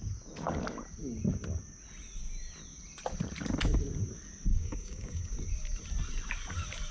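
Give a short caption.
Knocks and water sloshing against a small fishing boat on a river, with scattered sharp knocks throughout, under a steady high-pitched drone and a few short bird-like calls.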